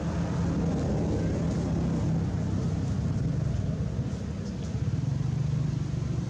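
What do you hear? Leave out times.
Steady low engine hum, like a motor vehicle running, over a constant background of noise.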